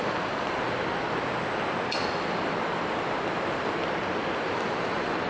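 Steady low background hiss, with a single faint click about one and a half seconds in.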